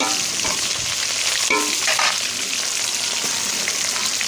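Tilapia pieces and heads sizzling steadily as they shallow-fry in hot oil in a metal karai (wok). A few clinks and scrapes of the spatula against the pan come about one and a half seconds in.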